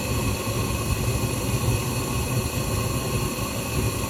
Sound effects > Natural elements and explosions
FIREGas-Samsung Galaxy Smartphone Stove, Burn, Looped Nicholas Judy TDC
A gas stove burning. Looped.
loop, gas, Phone-recording, burn, stove